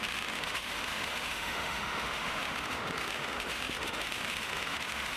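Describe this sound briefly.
Road traffic heard from a moving bicycle: cars running alongside under a steady noisy rush from the ride.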